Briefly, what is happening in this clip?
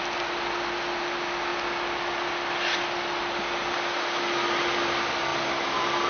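NS Sprinter Lighttrain (SLT) electric multiple unit pulling into the platform and running past close by, a steady hum and rolling noise.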